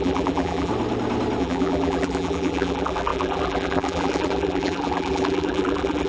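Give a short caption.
Sailboat's engine running steadily with a fast, even pulsing beat.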